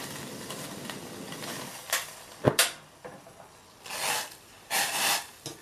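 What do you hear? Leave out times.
Wire whisk stirring and scraping in a stainless steel saucepan of water and sugar, in several spells of rapid clinking.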